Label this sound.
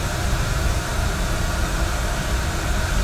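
paper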